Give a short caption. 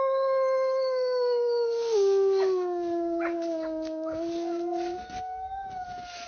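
A white wolf howling: three long howls.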